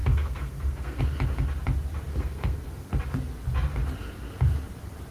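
A stylus tapping and scratching on a tablet screen as a phrase is handwritten and underlined: faint, irregular ticks and soft knocks.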